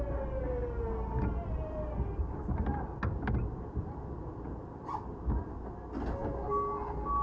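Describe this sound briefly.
Hitachi GTO-VVVF inverter of a Tokyu 9000 series train heard from on board, its whine falling steadily in pitch as the train slows under braking.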